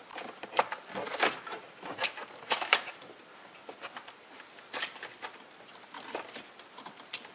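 Irregular light clicks and rustles of a wire and plastic A-pillar trim being handled as the wire is fished down through a car's A-pillar.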